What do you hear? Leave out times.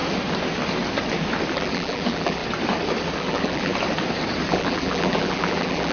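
Steady rain falling, an even hiss with fine patter of drops.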